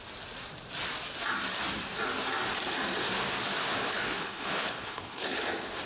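Plastic shipping wrap crinkling and rustling as it is handled and pulled off the machine, in uneven bursts that are loudest about one and a half seconds in and again near the end.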